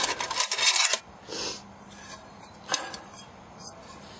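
A metal cooking pot being handled and settled on a camping stove: about a second of scraping and rustling, then a short scrape and a few light clicks and taps.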